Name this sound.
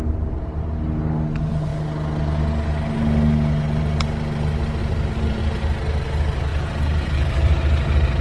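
car engine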